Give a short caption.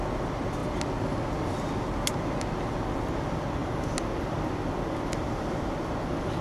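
Steady rumble of a commuter train, heard from inside a train car.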